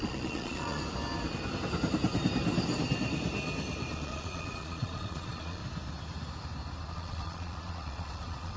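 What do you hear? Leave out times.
Amtrak passenger cars rolling past on the rails, their wheels clacking rhythmically over the joints.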